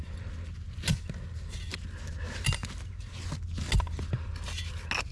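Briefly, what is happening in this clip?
Digging in soil with a hand tool: scraping with scattered sharp knocks and clinks.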